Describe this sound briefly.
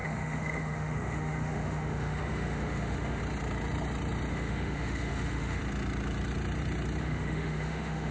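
Walk-behind snowblower engine running steadily as the machine clears and throws snow.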